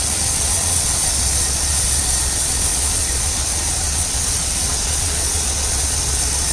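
1973 Corvette Stingray's V8 engine idling steadily with the hood up, running again after sitting 25 years.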